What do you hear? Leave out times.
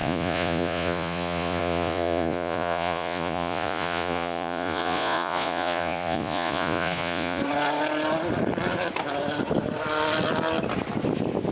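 Rally car engine revving hard on a wet gravel course, its pitch rising and falling again and again as the driver accelerates, lifts and shifts through the turns.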